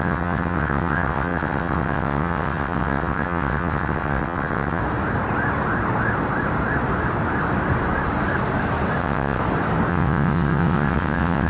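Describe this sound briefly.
Outdoor night ambience.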